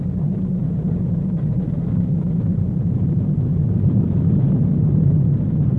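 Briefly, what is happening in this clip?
Propeller aircraft piston engines droning: a low, steady rumble that slowly grows louder.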